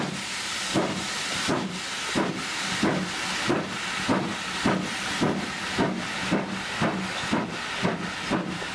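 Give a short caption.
Steam locomotive pulling away, heard from a carriage: a steady hiss of steam.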